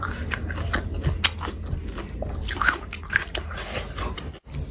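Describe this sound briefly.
Close-miked wet chewing and lip-smacking of a mouthful of rice and oily chicken skin curry.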